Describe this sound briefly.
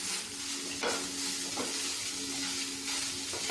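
Grated potato and onion filling frying in oil in a pan on a low flame: a soft, steady sizzle, with frequent irregular clicks and scrapes of a utensil against the pan as it is stirred.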